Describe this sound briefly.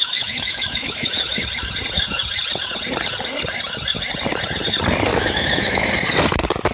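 Battery-powered remote control car driving fast over a rough road, heard from a phone riding on its front.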